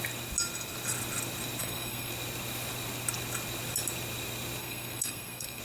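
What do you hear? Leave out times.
Steel parts of an H&R Topper M48 shotgun's receiver and locking bolt clicking against each other as they are fitted by hand: about half a dozen faint, sharp clicks over a steady low hum.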